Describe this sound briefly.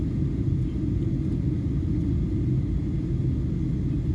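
Steady low rumble inside the cabin of a Boeing 737-800 in flight: its CFM56-7B jet engines and the airflow over the fuselage, heard as an even drone.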